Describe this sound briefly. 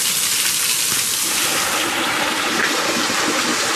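Small waterfalls.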